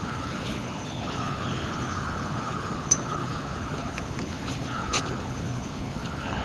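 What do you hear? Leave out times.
Water sloshing around a Malayan tapir wading in its pool, with birds calling in the distance and two sharp clicks.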